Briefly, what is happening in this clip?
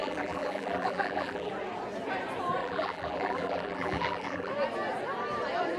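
Crowd chatter in a large room: many people talking at once, with no single voice standing out.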